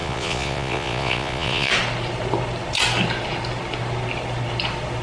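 A person eating off a plastic fork: wet chewing and mouth noises, with three sharp clicks about two, three and five seconds in.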